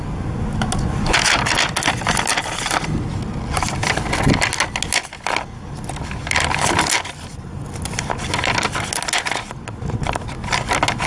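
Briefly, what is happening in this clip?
Puffy stickers being peeled off their plastic-backed sheet and pressed onto paper: the sheet and paper crackle, click and crinkle under the fingers in bursts, with a few short pauses.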